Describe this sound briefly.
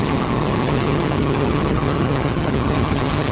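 Racing kart engine running at speed through a race lap, its note rising and falling a little with the throttle. Heavy wind and vibration rumble on an onboard microphone.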